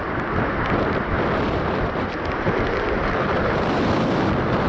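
Gusty storm wind buffeting the microphone over the low rumble of a Boeing 777-200ER's jet engines as the airliner rolls out on a wet runway just after landing.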